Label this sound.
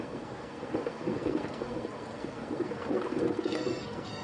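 coffee maker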